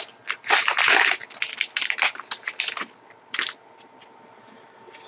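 2011-12 Upper Deck SPx hockey trading cards handled and flipped through by hand: a quick run of soft clicks and paper rustles for about three seconds, then one more brief rustle after a pause.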